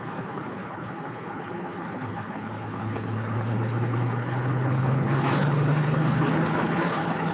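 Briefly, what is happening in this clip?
BMW X5 3.0d's straight-six turbodiesel heard from inside the cabin, pulling under acceleration.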